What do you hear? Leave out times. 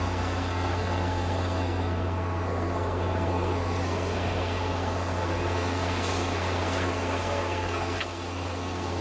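Diesel locomotive engine running steadily in a rail yard: a constant low drone with steady tones above it. A few faint knocks come through at scattered moments.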